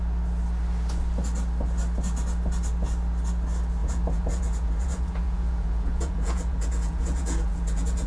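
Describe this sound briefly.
A pen writing on a large sheet of paper on a wall: many short scratchy strokes.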